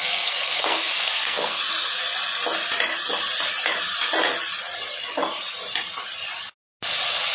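Chopped tomatoes and onions sizzling in hot oil in an aluminium pressure-cooker pot, while a perforated steel ladle stirs them and scrapes and knocks against the pot again and again. The sound cuts out for a moment near the end.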